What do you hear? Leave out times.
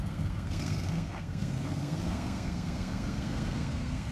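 Hot rod engines running loud and low as the cars drive past one after another.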